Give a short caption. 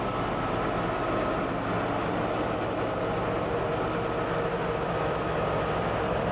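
British Rail Class 60 diesel locomotive 60059 passing close by under power, its eight-cylinder Mirrlees diesel engine working hard.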